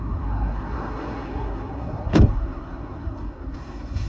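A Skoda Citigo's door being shut: one solid thump about two and a half seconds in, after a steady low noise.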